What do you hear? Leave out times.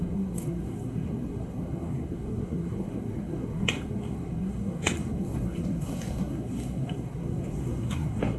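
Close-miked chewing of crispy breaded fried food, with a scattered run of short sharp crunches over a steady low background hum.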